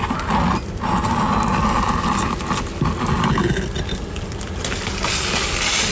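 A stone block scraping and grating against stone and grit as it is worked loose by hand and pulled out of a rubble wall, with a sharp knock about two and a half seconds in.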